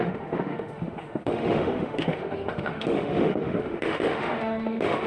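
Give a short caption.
Firecrackers going off, with many short sharp cracks and pops at irregular intervals, under people's voices talking.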